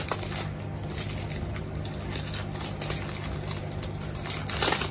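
Rustling and crinkling of a tarot deck being handled and taken out of its box, with scattered small clicks and a louder crinkle near the end.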